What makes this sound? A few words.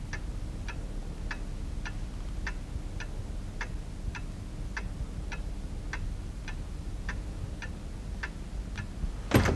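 clock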